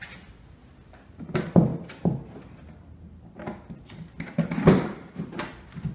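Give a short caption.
Handling noise from a cover being set onto a homemade pad dispenser: scattered knocks and rustles.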